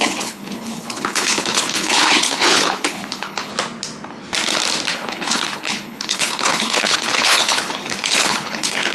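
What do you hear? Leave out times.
Cardboard box being torn open and a plastic bag crinkling as a plastic mooncake press mold is unwrapped.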